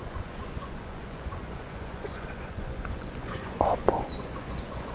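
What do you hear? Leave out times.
Bush ambience.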